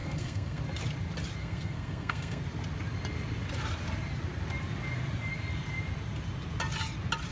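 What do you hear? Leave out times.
Metal ladle scraping and clinking against a steel wok as stir-fried greens and meat are scooped out, with frying sizzle, over a steady low rumble.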